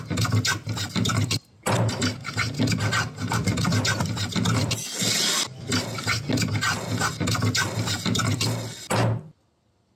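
Rapid, rhythmic strokes of hand tools on wood: saw, plane and scraping strokes in quick succession. They break off about nine seconds in, and after a brief pause a steady hiss follows near the end.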